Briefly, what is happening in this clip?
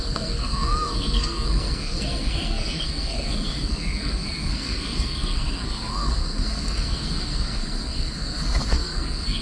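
Rural outdoor ambience: a steady high-pitched insect drone with scattered small bird chirps and twitters over a low background rumble.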